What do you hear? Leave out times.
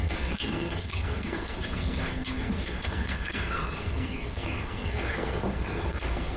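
Close eating sounds: wet mouth clicks and smacks of chewing, with fingers mixing rice and greens on a stainless steel plate.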